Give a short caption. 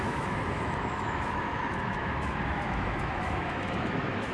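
Steady rumble of road traffic.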